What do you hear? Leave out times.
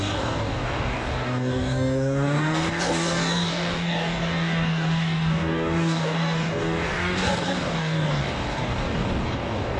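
Turbocharged 2.0 TSI four-cylinder with a Blaze ATOM intake, driven hard through an autocross course with its induction noise loud. The revs climb, hold and fall several times as the car accelerates between cones and slows for turns.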